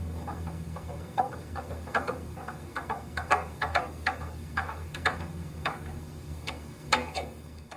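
A rubber bumper being screwed into a pre-drilled hole in a telescope base's wooden side panel, giving a run of light, irregular clicks from the tool and parts, about two a second, over a steady low hum.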